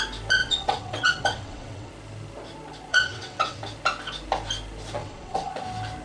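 Marker squeaking on a whiteboard in a string of short, irregular strokes as a word is handwritten, over a steady low hum.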